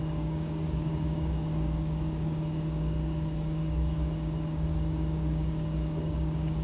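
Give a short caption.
Steady low hum with a few fainter higher tones over a low rumble, unchanging throughout; no lid clatter or bubbling stands out.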